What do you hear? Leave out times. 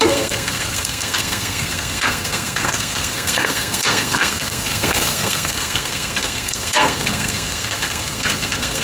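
Brush pile burning in a stone-ringed pit, crackling with scattered sharp pops.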